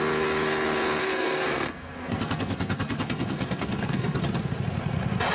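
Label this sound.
machine gun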